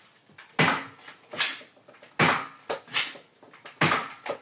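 Nerf Alpha Strike Fang spring-powered dart blaster being primed and fired in turn: a run of about five sharp plastic clacks, roughly one every three-quarters of a second.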